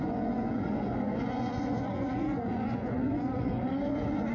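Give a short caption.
Several Volkswagen Beetle-based autocross cars racing on a dirt track, their air-cooled flat-four engines revving up and down continuously, several at once.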